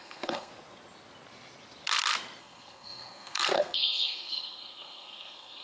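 SLR camera shutter clicks: one short click under half a second in, then two louder clacks about one and a half and three and a half seconds in. Faint bird calls follow near the end.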